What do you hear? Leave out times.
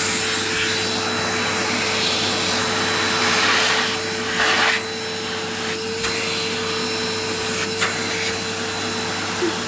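Numatic Henry canister vacuum cleaner running on carpet, a steady motor whine under the rush of suction.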